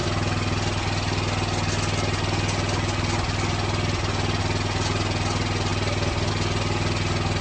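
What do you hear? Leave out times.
Norwood Frontier OS23 bandsaw mill's engine running steadily.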